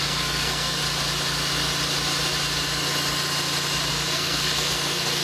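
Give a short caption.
Hud-Son H360 portable band sawmill running steadily, its engine at a constant speed as the sawhead carries the band blade along a log.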